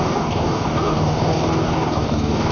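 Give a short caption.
Push lawn mower's Honda GCV engine running unevenly, its speed rising and falling, after a cold start from sitting unused for months.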